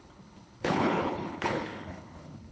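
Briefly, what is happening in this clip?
Baseballs popping into leather catcher's mitts: about six sharp pops, mostly in pairs, each ringing on in the gym's echo.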